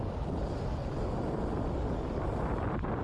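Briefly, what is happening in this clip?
Steady wind noise buffeting the microphone of a camera on a road bike in motion.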